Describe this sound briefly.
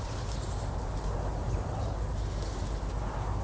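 Outdoor ambience: a steady low rumble with a few short, faint bird calls scattered through it.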